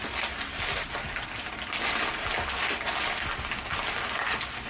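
Paper fast-food sandwich wrapper crinkling and rustling as it is handled, a dense run of irregular crackles.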